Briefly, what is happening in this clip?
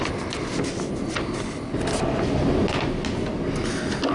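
Unboxing sounds: a small cardboard box being opened and handled, with scattered clicks and taps.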